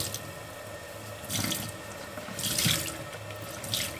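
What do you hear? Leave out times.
Large sponge squeezed and wrung in a stainless steel sink, giving short wet squelches.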